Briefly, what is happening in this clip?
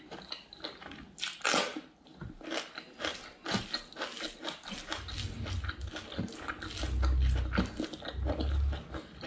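Close-miked eating: chewing and biting of rice and pork innards curry eaten by hand, with wet mouth sounds and many small clicks.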